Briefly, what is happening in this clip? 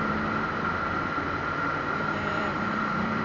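Eurofox light aircraft's engine and propeller running steadily in cruise, heard from inside the cockpit, with a steady high whine through the drone.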